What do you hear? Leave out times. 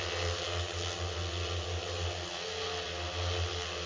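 Rotors of a Joyance 16-litre agricultural sprayer drone (404QC) humming steadily as it flies low.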